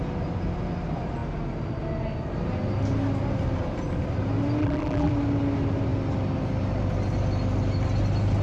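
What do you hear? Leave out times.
Volvo B9TL double-decker bus's six-cylinder diesel engine droning under way, with the vacuum-cleaner-like whine that earns these buses the nickname 'Hoover', heard from inside the passenger saloon.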